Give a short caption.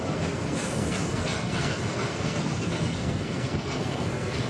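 A Class 66 diesel locomotive, with its EMD two-stroke engine, passes close by hauling a freight train.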